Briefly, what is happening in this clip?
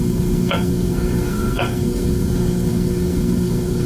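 Uniden HomePatrol scanner's touchscreen keypad giving short key clicks as digits are tapped in, six clicks at irregular intervals over a steady low hum.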